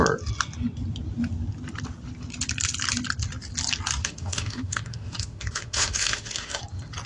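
A person chewing a crunchy snack: clusters of sharp, crackly crunches through most of the clip, after a short hummed 'mm' at the start.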